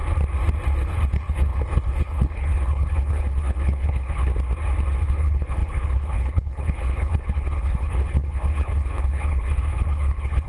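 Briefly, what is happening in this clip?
Steady, loud rumble of wind buffeting a bicycle-mounted camera's microphone while riding at speed, mixed with road noise from the bike.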